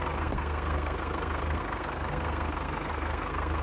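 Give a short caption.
Tractor engine running steadily.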